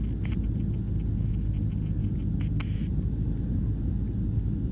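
Cessna 152's four-cylinder piston engine and propeller droning steadily, heard from inside the cabin during the descent on approach. A single brief click comes a little past the middle.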